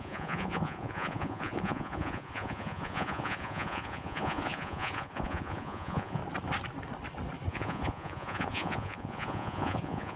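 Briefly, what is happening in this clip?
Engine of a tube-well drilling rig running, its pitch rising and falling several times.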